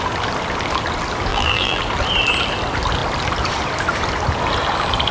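Steady rushing background noise in woodland, with two short high chirps about one and a half and two and a half seconds in.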